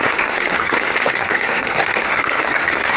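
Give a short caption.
Steady applause, many hands clapping in a dense, even crackle that neither swells nor fades.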